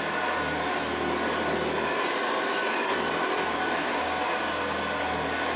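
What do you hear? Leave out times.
1959 Hoover Senior 638 upright vacuum cleaner running steadily while it is pushed back and forth over carpet, its beater bar working the pile.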